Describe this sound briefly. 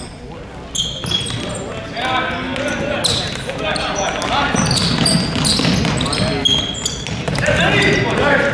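Indoor futsal play on a hardwood gym floor: indistinct shouting and calling from players and spectators, echoing in the hall, with sharp thuds of the ball being kicked.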